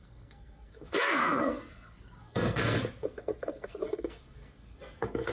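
Parts of a stripped-down automatic transmission being handled on a workbench: a loud harsh burst a little over half a second in, then a knock and a run of short, light clicks and knocks.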